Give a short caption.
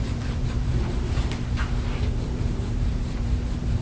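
A gua sha scraping tool stroked again and again over oiled skin on the back, giving a faint, scratchy rasp with each stroke. A few strokes are louder.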